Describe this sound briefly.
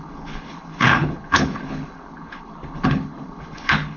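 Scattered light clicks and knocks of a metal bolt and washer being fitted through a cot's end panel and into the side rail.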